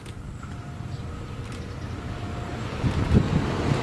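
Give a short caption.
A train passing on the line.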